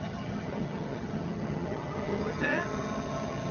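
Engines of racing jet skis running hard on the water as a steady drone. About two and a half seconds in, one engine's whine swoops up and then holds at a high steady pitch as that ski accelerates.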